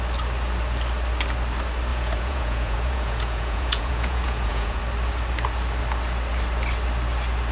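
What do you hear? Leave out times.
Light scattered clicks and taps of a plastic spoon and fork working rice in a paper takeout box, over a steady low hum.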